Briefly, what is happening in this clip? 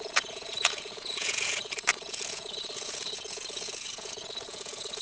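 Hand scraping and sanding on an old wooden cart wheel's hub, in short bursts with a few sharp clicks, over a steady buzzing drone that shifts between a few low pitches.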